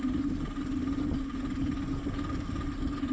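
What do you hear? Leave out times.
Steady riding noise picked up by a bicycle-mounted camera: wind buffeting the microphone and tyres running on an asphalt lane, with a low rumble and a constant hum.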